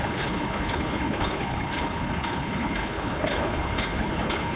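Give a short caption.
South Shore Line electric commuter train approaching slowly.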